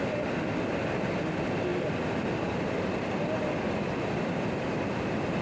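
Waterfall and rushing river water making a steady, loud roar, with faint distant voices now and then.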